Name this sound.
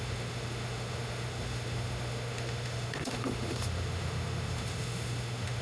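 hand tool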